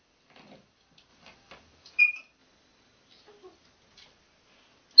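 African grey parrot giving two short, sharp, high whistles about three seconds apart, the second one higher-pitched, with faint clicks in between.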